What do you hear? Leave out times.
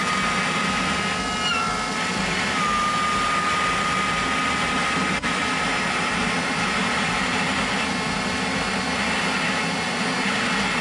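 Kenworth W900 truck running down a long grade, heard from inside the cab: steady diesel engine and road noise with a thin whine that dips and returns.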